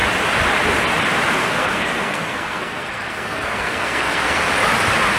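Steady background hiss with a brief low knock just after the start.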